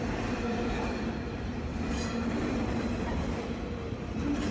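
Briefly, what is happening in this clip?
Freight train cars rolling past close by: a steady rumble and clatter of steel wheels on the rails, with some wheel squeal.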